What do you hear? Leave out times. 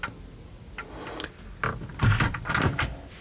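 Light clicks and wooden knocks.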